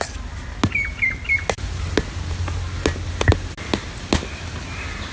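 A spoon clinking against the side of a stainless steel pot while flour and liquid are stirred for bread dough: sharp clinks at uneven intervals, about nine in all. A bird chirps three times quickly about half a second in.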